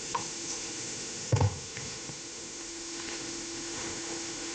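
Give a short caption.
Spoon stirring mayonnaise through shredded cabbage and carrot for coleslaw, with a soft squishing. A few light clicks.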